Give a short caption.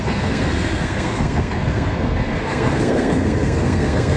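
A long freight train's cars, lumber-loaded flatcars and boxcars, rolling past at close range: a loud, steady rumble and clatter of steel wheels on the rail that keeps going without a break.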